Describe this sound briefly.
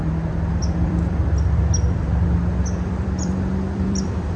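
Small birds chirping in many short, high calls over a steady low rumble.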